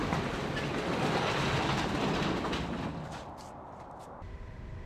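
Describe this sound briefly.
Aerosol spray can hissing steadily, with small swells, as gray primer is sprayed onto a rusty rear axle tube and leaf spring perch.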